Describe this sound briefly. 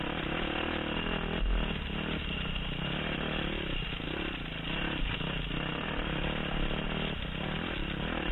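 Dirt bike engine running as it is ridden along a rough trail, with chassis clatter over the bumps.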